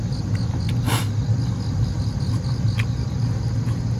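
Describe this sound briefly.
Crickets chirping in a fast, even pulse that never lets up, over a steady low hum. A few short, sharp clicks stand out now and then.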